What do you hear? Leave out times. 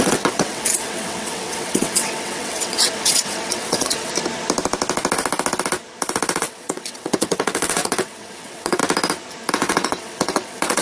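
Steel hammer striking a steel piece on a small cast bench anvil, bending and flattening the metal.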